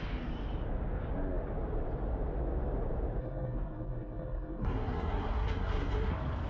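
Steady low rumble of a moving van's engine and road noise, heard from inside the van. A brief rush starts things off, and a brighter hiss joins suddenly about four and a half seconds in.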